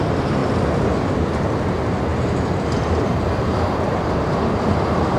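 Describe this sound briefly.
Empty covered grain hopper wagons rolling past on the rails, a steady rumble of wheels and running gear.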